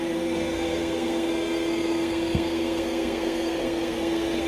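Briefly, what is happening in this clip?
Bee vacuum running steadily with a constant hum, its hose nozzle drawing honeybees off the exposed comb.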